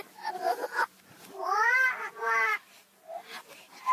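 Children's voices played backwards: garbled sounds, then two drawn-out, meow-like wailing calls about two seconds in, the first rising and then falling in pitch.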